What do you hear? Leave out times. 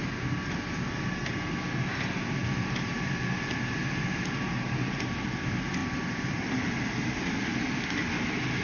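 Heat-shrink packaging machine for paired 9V batteries running: a steady mechanical whir and hum from the conveyors and rollers, with a faint thin whine and occasional light clicks.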